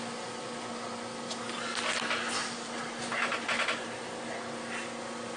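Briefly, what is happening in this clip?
Steady low hum from a running desktop computer while it boots.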